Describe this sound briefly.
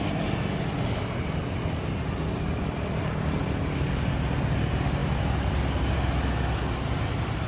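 Road traffic passing close by: car and motorcycle engines with tyre noise, and a steady low engine hum underneath.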